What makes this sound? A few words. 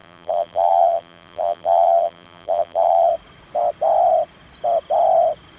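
dove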